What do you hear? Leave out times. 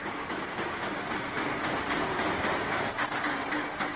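Trolleybus driving past close by on a city street.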